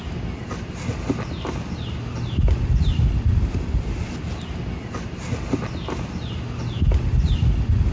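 Mulch being tipped out of a plastic nursery pot and spread by hand into an edged bed: rustling, with two low thuds about two and a half seconds in and near the end. A bird calls repeatedly with short falling chirps.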